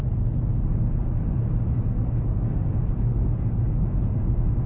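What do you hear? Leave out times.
10th-gen Honda Civic running on E85, heard from inside the cabin: the engine pulls hard.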